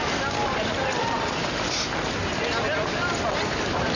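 Footsteps of a dense pack of half-marathon runners on street pavement, a steady mass of footfalls with scattered sharp ticks, under the voices and calls of runners and spectators.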